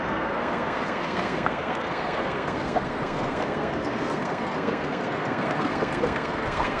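Shallow river water running steadily close to the microphone, held at the water's surface, with a few faint ticks of droplets and small splashes.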